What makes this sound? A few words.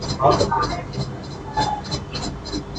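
writing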